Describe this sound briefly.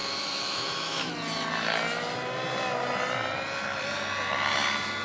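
Align T-Rex 700 radio-controlled helicopter in flight, a steady whine from its motor and rotor.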